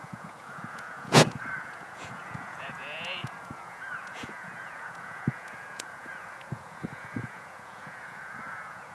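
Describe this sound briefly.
A dense chorus of birds calling throughout.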